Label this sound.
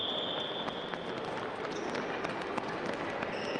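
whistle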